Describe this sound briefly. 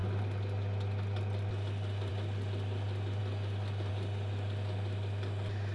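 A machine running steadily with a strong low hum.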